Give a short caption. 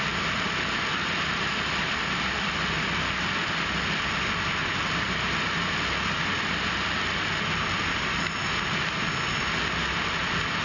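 Cessna 208B Caravan's single PT6A turboprop engine and propeller running steadily in flight, a constant loud drone.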